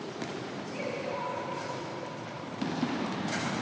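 Futsal match in a large, echoing sports hall: a ball being kicked and bouncing on the wooden floor, with a few thuds, the loudest about three seconds in, over indistinct shouts from players and spectators.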